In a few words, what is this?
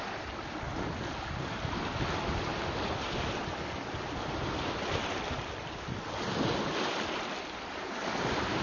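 lake waves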